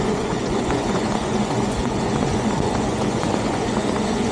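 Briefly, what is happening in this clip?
Floodwater pouring steadily into a street storm drain as its grate is cleared of leaves and trash by hand, with rain falling.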